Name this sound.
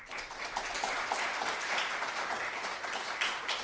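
audience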